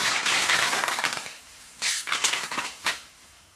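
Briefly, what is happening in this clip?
Bubble wrap popping under the wheels of a heavy, roughly 300-pound electric wheelchair, sounding like firecrackers.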